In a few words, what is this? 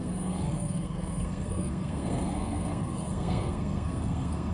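cricket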